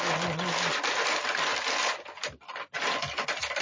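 Plastic marker pens clattering and rustling as they are handled and picked through, in dense bursts with a couple of short breaks past the middle.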